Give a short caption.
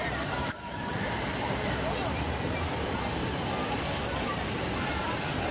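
Steady roar of the gas-fired glassblowing furnaces, with faint voices of people talking over it.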